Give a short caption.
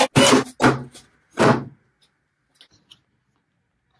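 A wooden drawer box being knocked and shifted about on a workbench, a quick string of loud wooden knocks and clatters.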